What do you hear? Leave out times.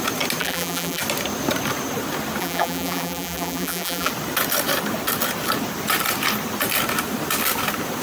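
Machete chopping and splitting a bamboo pole.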